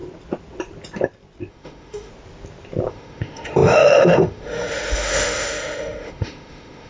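A man breathes out hard: a loud voiced exhale about three and a half seconds in, followed by a long hissing breath blown out through the mouth, with small mouth and swallowing clicks before it, reacting to the burn of a superhot chili.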